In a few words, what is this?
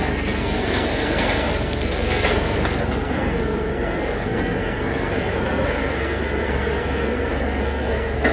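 forklift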